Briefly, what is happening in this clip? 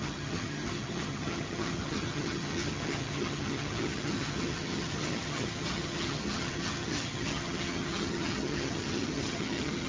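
Manifest freight train's cars rolling past, a steady rumble with the wheels clicking over the rail joints.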